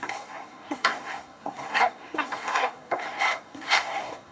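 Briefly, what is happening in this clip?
Steel spoon scraping and clinking against a non-stick frying pan, rasping up the hard residue left by beer boiled down with salt.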